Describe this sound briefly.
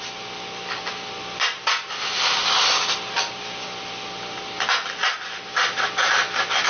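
Craft knife cutting through foam board: scratchy scraping strokes in short runs, with brief pauses between them.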